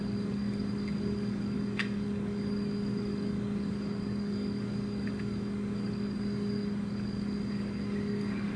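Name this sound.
room hum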